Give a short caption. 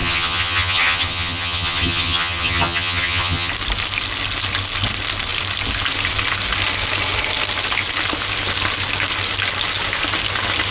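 Whole chika (Japanese surf smelt) deep-frying bare in hot oil: a steady, dense crackle and sizzle of bubbling oil.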